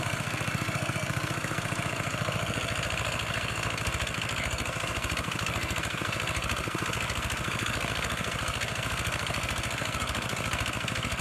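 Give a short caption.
Kubota walking tractor's single-cylinder diesel engine chugging steadily.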